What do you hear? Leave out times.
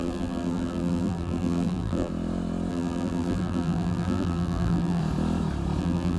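Yamaha YZ250F's 250 cc four-stroke single-cylinder engine running on a trail ride, its revs rising and falling over and over.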